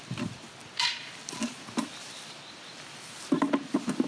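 A board being prised off a tree trunk with a hatchet: a sharp knock, then wood and fastenings creaking and squeaking, with the loudest cluster of creaks near the end as the board comes away.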